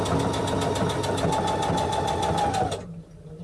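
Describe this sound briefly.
Electric sewing machine stitching at speed: a steady motor whine with rapid, even needle strokes.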